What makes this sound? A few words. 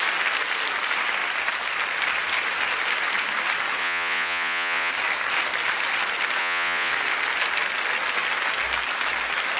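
applause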